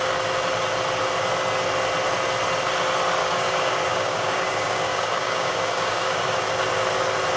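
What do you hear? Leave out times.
Milling machine spindle running at 3,000 RPM while a drill bit feeds into aluminium plate at 9 inches a minute, drilling a hole: a steady machine sound with a few constant tones and no breaks.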